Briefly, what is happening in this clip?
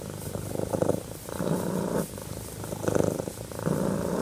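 Domestic cat purring steadily.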